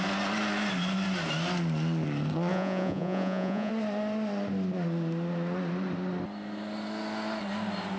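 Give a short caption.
A Škoda Felicia rally car's four-cylinder engine run hard on a special stage: the engine note climbs and drops again and again as the driver works through gear changes and lifts for bends.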